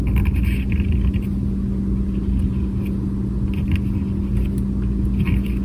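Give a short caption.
Wooden stylus scratching short strokes into the black coating of a scratch-art notepad: faint scraping several times over a steady low hum.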